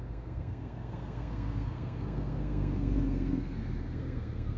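A car passing on the street: its engine and tyre noise swell to a peak about two and a half seconds in, then drop away, over a steady low hum.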